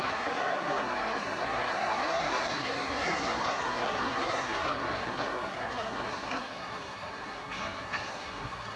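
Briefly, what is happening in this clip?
Articulated electric tram passing close by, its wheels clattering over rail joints and the points of a tram junction.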